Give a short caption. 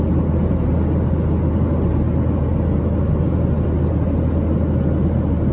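Boeing 737-800 cabin noise in cruise: the steady drone of its CFM56 turbofans and the airflow past the fuselage, heard inside the cabin.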